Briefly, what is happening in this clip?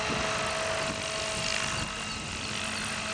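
Radio-controlled model helicopter flying low overhead: the steady drone of its motor and spinning rotor blades.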